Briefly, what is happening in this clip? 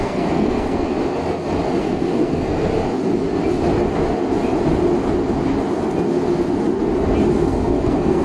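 Running noise of a Tokyo Metro 9000-series train (set 9105F) at speed.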